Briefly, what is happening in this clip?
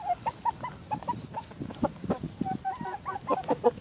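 A flock of Kalimero broiler chickens clucking in short, scattered calls.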